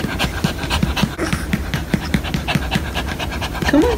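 A small long-haired dog panting, a quick, even run of faint breaths.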